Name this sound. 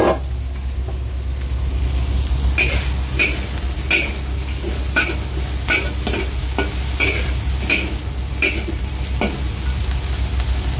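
frying food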